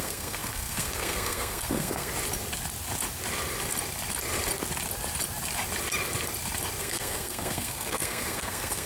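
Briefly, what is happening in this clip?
American Quarter Horse mare's hooves beating in a steady rhythm as she jogs on soft arena dirt, muffled, with faint tack creaks.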